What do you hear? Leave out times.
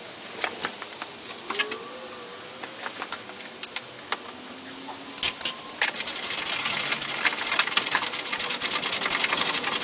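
Hands fitting a 3D-printed plastic air inlet against a car's radiator support: scattered plastic clicks and knocks.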